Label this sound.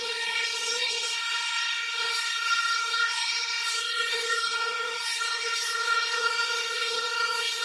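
router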